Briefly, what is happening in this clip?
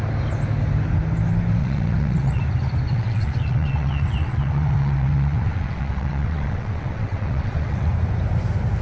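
Outdoor wind rumble on the microphone.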